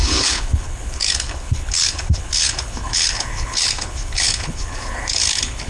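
Small hand ratchet clicking in a series of short back-and-forth strokes, about one every half second, as a screw is wound back in. Two short knocks of the tool come about one and a half seconds in, the second the loudest sound.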